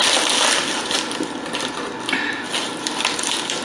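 Aluminium foil sandwich wrapper crinkling as it is folded back by hand, densest in the first second, then scattered small crackles.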